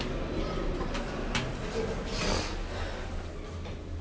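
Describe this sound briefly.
Schindler elevator heard from inside the car.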